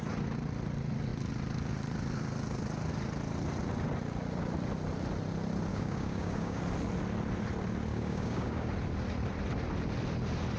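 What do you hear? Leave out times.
Racing kart engine running hard at racing speed, picked up by a camera mounted on the kart, its note rising and falling slightly with speed through the corners over a steady rush of noise.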